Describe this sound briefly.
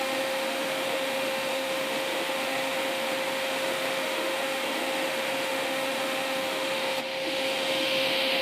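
Jeep engine running at a steady raised idle of about 1200 RPM with the hood open, an even whooshing whir with a constant hum, while air is being burped from the cooling system through a funnel.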